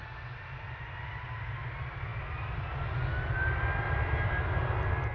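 Airbus A320's twin IAE V2500 turbofan engines spooling up for the takeoff roll. A whine rises in pitch over a low rumble, and the sound grows steadily louder.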